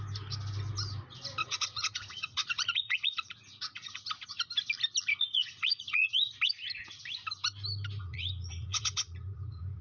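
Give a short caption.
Malaysian pied fantail singing and calling.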